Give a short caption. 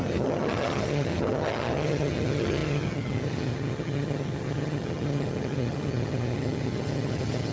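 BMW E90 M3 4.0-litre V8 being free-revved in repeated blips through a near straight-piped exhaust, its primary catalytic converters replaced by test pipes and the rear mufflers deleted.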